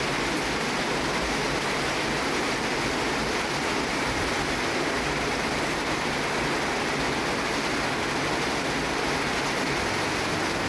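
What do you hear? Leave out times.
Steady rain falling: a continuous, even hiss of drops that holds the same level throughout.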